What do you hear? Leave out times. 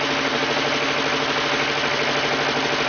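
1957 Lister FR2 two-cylinder, water-cooled diesel engine, 1.6 litre, running steadily with its generator head.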